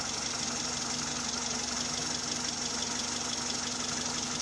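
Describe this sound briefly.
Car engine idling steadily at about 700–750 rpm, an even, steady idle.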